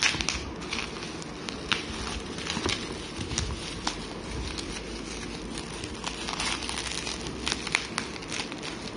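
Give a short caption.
Bubble wrap rustling with many small clicks as it is pulled off a smartphone box.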